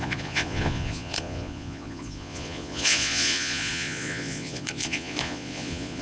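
Baitcasting reel being handled, giving a few sharp clicks, the loudest about five seconds in, with a brief rushing hiss about three seconds in. A faint steady hum runs underneath.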